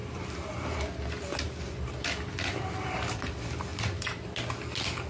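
Close-miked eating: chewing, with a string of sharp, irregular clicks as a metal spoon and knife tap and scrape against a plastic plate.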